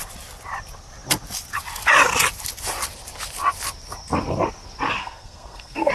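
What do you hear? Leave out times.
Two young Portuguese water dogs barking in short separate bursts as they play-fight.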